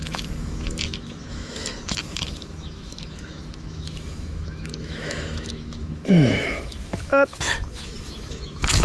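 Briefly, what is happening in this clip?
Small clicks and rustles of a hard jerkbait's treble hooks and tangled weed being handled while unhooking a pike.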